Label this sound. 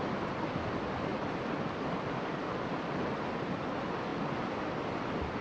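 stream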